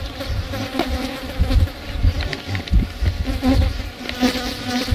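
Insects buzzing steadily and faintly, over a low rumble.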